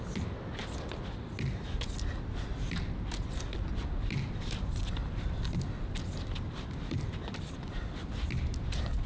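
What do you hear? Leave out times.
Rubber lacrosse ball thrown hard against a concrete wall and caught back in a lacrosse stick, over and over.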